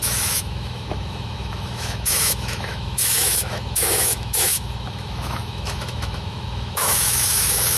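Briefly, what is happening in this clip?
Paint spray gun hissing as it sprays a truck frame rail.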